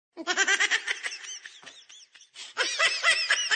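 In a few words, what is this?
laughter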